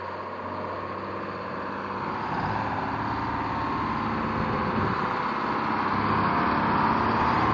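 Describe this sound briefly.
Diesel truck engine running as big rigs move about.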